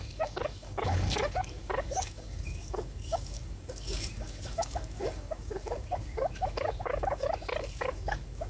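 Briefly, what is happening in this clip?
Natal spurfowls pecking at seed on a wooden stump and plastic bottle feeder.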